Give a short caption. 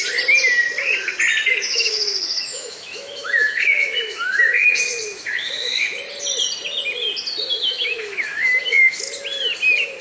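Several songbirds chirping and singing over one another in quick, varied phrases.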